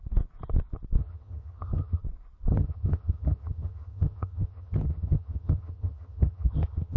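A runner's footfalls at a steady running pace, heard as dull thuds about three a second as each stride jolts a body-worn camera.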